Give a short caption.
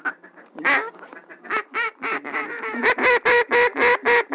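Duck call blown close by in long runs of rapid, evenly spaced quacks, several runs in a row with short pauses between them.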